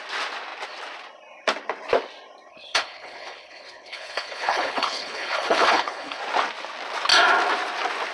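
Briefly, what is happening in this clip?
Plastic trash bags crinkling and rustling as they are handled and shifted among cardboard in a dumpster, in irregular bursts with a few sharp clicks.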